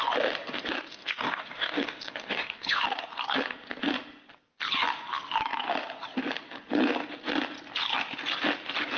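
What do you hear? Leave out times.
Close-up chewing and biting of a lump of frozen crushed ice: a dense, continuous run of crisp crunches and crackles as the ice breaks between the teeth.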